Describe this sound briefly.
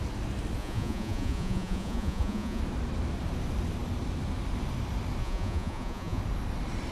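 Small electric RC flying wing's motor whine passing close by.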